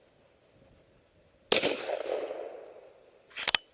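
A single shotgun blast about one and a half seconds in, echoing for over a second as it dies away. Near the end, a quick run of sharp mechanical clacks follows.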